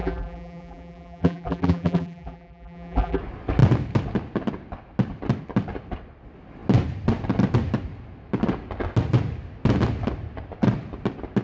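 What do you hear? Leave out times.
Fireworks display with aerial shells bursting in quick, irregular succession: sharp bangs, each trailing off in a rolling rumble.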